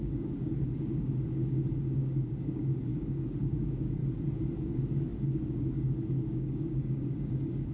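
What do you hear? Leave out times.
Steady low rumble of engine and airflow noise inside the cabin of a Boeing 757-300 airliner in descent.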